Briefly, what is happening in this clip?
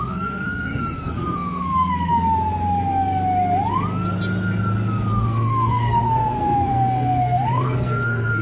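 Ambulance wail siren heard from inside the cab of a 2015 Fiat Ducato ambulance: each cycle sweeps up quickly.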